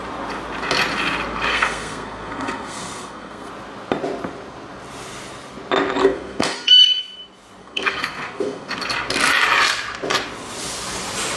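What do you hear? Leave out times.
Metal alarm padlock being handled, with rattling, rustling and sharp metallic clicks.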